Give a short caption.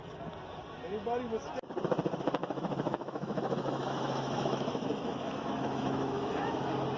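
Crowd chatter.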